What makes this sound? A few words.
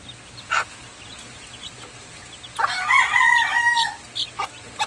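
rooster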